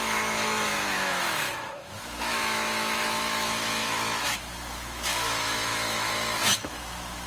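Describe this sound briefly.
Electric bench buffer with a cloth buffing wheel running steadily while a metal pinball guide is pressed against it in three passes to polish out sanding lines. Each pass makes the sound louder, and in the first the motor's pitch sags under the pressure. A couple of sharp clicks are heard.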